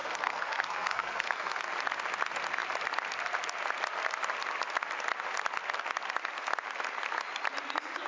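Large theatre audience applauding: dense, steady clapping all around, with single claps nearby standing out.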